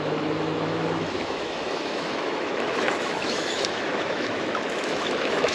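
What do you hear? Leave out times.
River water flowing and rushing steadily.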